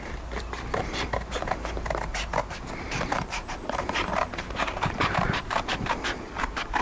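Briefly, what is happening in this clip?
Scissors cutting through thin cardboard along a curve.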